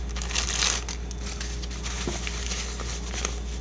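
Clear plastic wrapping crinkling as a nylon drawstring pouch is pulled out of it. The crinkling is loudest in the first second, then dies down to a fainter rustle.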